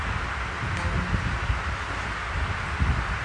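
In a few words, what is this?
background noise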